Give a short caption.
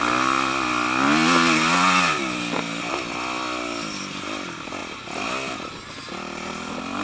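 Yamaha YZ250F four-stroke single-cylinder dirt bike engine revving up and down in three throttle surges.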